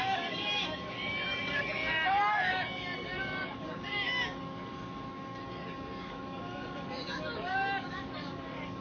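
Young players' high-pitched shouted calls and chants from the field and bench, in bursts of several voices, loudest about two seconds in, over a steady low hum.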